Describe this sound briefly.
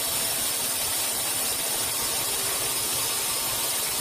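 Steady, even hiss of background noise, strongest in the highs, with no distinct events.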